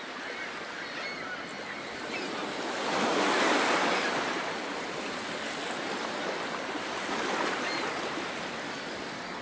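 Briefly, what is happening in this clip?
Surf breaking on a beach.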